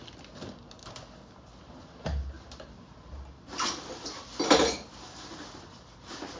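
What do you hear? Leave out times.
Handling noise from plastic bags and coils of pneumatic tubing on a desk.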